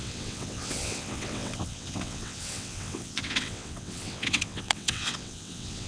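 Scattered small clicks and rattles of fishing gear being handled on a plastic kayak, in short bunches about three and a half seconds and five seconds in.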